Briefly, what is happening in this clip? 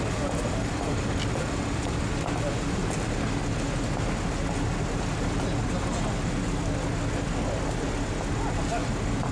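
Outdoor street ambience of car engines idling with a steady low hum, under indistinct voices.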